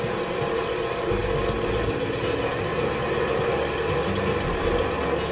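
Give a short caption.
De Havilland Canada DHC-2 Beaver floatplane's radial engine running steadily at idle as the plane taxis slowly on the water.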